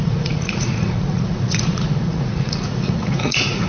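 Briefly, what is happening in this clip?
A person chewing rotisserie chicken with the mouth close to the microphone, with scattered short wet clicks.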